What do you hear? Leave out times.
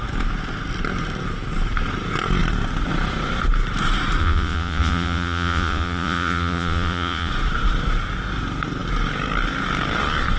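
Dirt bike engine running under load on a rough dirt trail, heard from on the bike, with a few sharp knocks scattered through.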